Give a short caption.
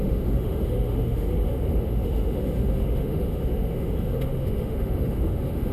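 Steady low rumble of a car's engine and tyres heard inside the cabin as the car drives slowly through snow.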